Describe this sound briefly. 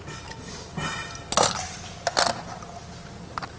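Screws and metal door hardware being handled: scattered light metallic clicks and jingling, with a few sharp knocks.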